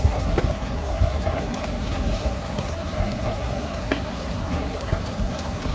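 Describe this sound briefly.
Steady rain falling, with drops tapping and water trickling and pouring, over a faint steady hum.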